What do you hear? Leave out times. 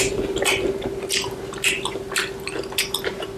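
Close-miked chewing and biting of pizza: irregular wet mouth clicks, smacks and squishes. A faint steady hum runs underneath.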